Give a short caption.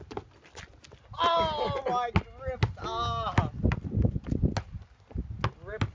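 Small long-haired dog barking.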